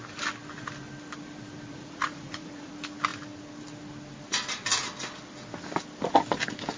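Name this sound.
power drill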